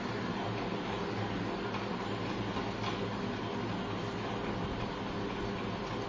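A steady low mechanical hum made of several level tones, unchanging throughout.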